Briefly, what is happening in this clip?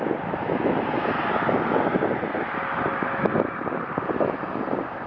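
Jet airliner engines giving a steady rushing noise as the aircraft passes, with wind buffeting the microphone.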